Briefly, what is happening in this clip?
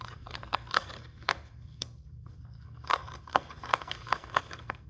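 Rabbits gnawing on chew toys.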